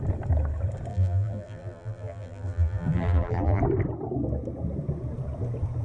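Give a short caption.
Underwater bubbling and rushing water heard through a submerged camera.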